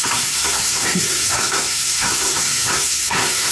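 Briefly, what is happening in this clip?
Chopped onion and garlic sizzling as they fry in a pan while being stirred.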